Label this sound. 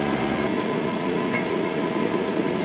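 hammer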